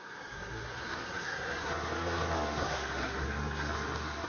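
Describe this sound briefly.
A car driving past close by on a road strewn with dry leaves.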